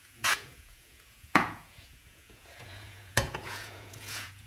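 Two short hisses of Lurpak cooking spray onto a paratha in a cast-iron skillet. About three and a half seconds in, a spatula knocks against the pan, and then comes sizzling as the paratha is pressed flat.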